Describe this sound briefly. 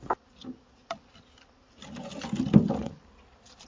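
Dry firewood branches knocking and clattering as they are handled for a wood-fired oven.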